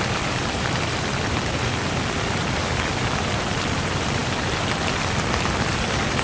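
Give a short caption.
Steady rainfall: a dense, even hiss of rain with the odd single drop tapping out above it.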